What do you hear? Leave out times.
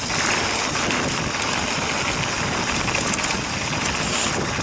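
Wind rushing over the camera microphone as a mountain bike rolls down a dirt and gravel singletrack, with the tyres crunching over stones and ruts.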